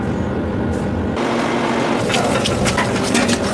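Bakery work-room sound: a steady background hum, with light taps and clatter from about halfway through.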